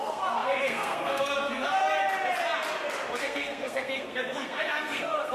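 Several men's voices shouting and calling out at once during a kickboxing bout, some calls held long, with a few faint sharp smacks of strikes landing.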